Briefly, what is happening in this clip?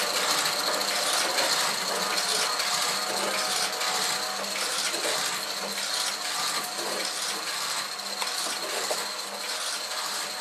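Kinetic sculpture built from old machine parts running: a dense, rapid mechanical clicking and ratcheting of gears and linkages.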